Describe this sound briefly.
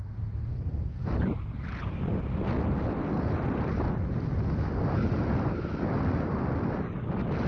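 Airflow buffeting the GoPro's microphone during a paragliding flight: loud, gusty wind rush that swells and eases.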